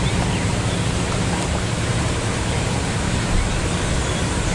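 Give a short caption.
Outdoor ambience: a steady hiss over a low, even hum, with faint bird chirps now and then.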